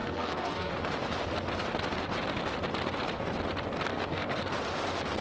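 Steady wind rushing over the microphone of a bicycle-mounted camera during a fast descent, mixed with the hiss of tyres on a rain-soaked road, with scattered faint ticks.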